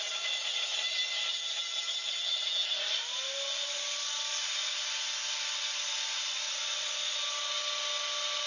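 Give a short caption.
Angle grinder with a cut-off wheel cutting and grinding number four rebar: a continuous loud hiss of the wheel on steel over a steady motor whine.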